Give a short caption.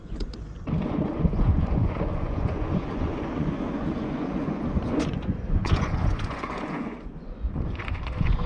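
Rockrider mountain bike ridden over a dirt track: a steady rush of tyres rolling on dirt and gravel, with the bike rattling and about four sharp knocks from bumps or landings.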